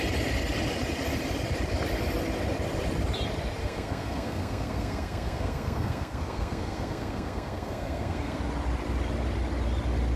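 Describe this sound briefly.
Electric commuter trains (KRL, ex-JR 205 and ex-Tokyo Metro 6000 series) passing on ballasted track, a steady rumble with wheels clattering over the rails.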